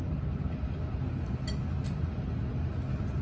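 Steady low rumble of lab ventilation. About one and a half seconds in there are two faint clicks of glassware being handled, a test tube and a dropper.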